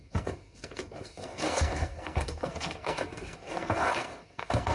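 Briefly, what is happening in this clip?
Plastic housing of a Philips Senseo coffee machine being handled and pried at to free the panels held by plastic clips: repeated sharp clicks and knocks of hard plastic.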